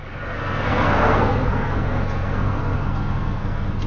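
Road traffic: a passing vehicle swells to its loudest about a second in and settles into a steady noise, over a low, steady engine hum.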